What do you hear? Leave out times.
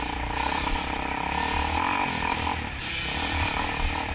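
Dirt bike engine running at speed, its pitch rising and falling as the throttle is opened and closed.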